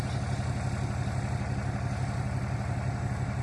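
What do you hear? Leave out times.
A 6.7L Cummins inline-six turbo diesel in a 2012 Ram 2500, heard through a 4-inch turbo-back straight exhaust with the stock muffler.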